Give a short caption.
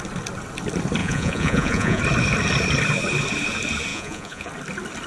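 Scuba breathing heard underwater.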